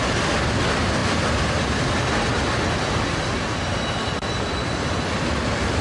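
Fountain jets splashing into a basin: a steady rush of falling water.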